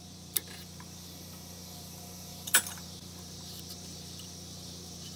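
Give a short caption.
Steel piston rings clicking as they are worked off a lawnmower engine's piston by hand.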